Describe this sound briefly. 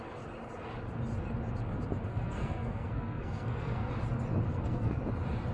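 Road and engine noise of a moving car, heard from inside the car.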